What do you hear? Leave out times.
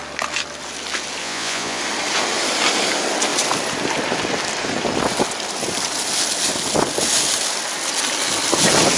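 Wind buffeting the microphone, with irregular rustling and crackling as plastic bags and litter are handled.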